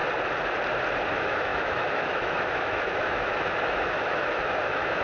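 Steady, even rushing noise of flowing water, with no bird call or other sound standing out.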